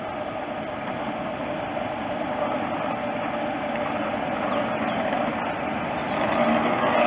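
Class 47 diesel locomotive D1755 running slowly past, its Sulzer twin-bank diesel engine working steadily. It gets louder as the locomotive draws alongside and is loudest near the end.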